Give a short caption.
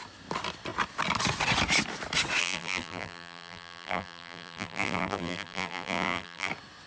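Plastic DVD case and disc being handled: a long run of clicks, taps and plastic scraping.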